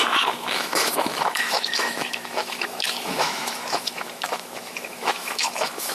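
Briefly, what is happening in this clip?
Close-up eating sounds: chewing and biting.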